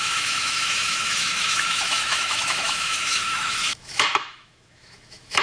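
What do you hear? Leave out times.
Kitchen tap running steadily into a bowl in a steel sink.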